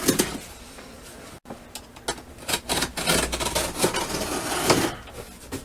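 A cardboard shipping box being cut open by hand, with irregular scraping and rustling strokes of the cutting and of the cardboard being handled.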